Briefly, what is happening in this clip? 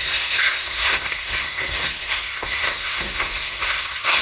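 Food sizzling in hot oil in a stainless steel saucepan on an electric coil stove. A spatula stirs and scrapes in the pan, with several sharp knocks against the metal, as chopped raw meat is tipped in and stirred.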